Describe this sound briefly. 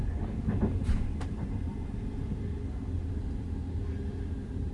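Passenger train coach in motion, heard from inside: a steady low rumble of wheels on the track.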